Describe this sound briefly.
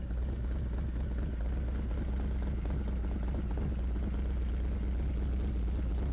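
The Milwaukee-Eight 128 V-twin of a Stage IV Harley-Davidson Fat Boy with an aftermarket exhaust, idling steadily with a deep, even rumble.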